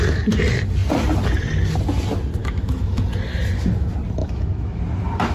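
Hands handling a plastic countertop ice maker: soft, scattered clicks and rustles, with one sharper click near the end.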